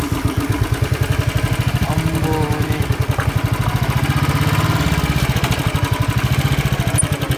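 Motorcycle engine running while being ridden, a rapid, even putter of firing pulses that swells a little louder about four and a half seconds in.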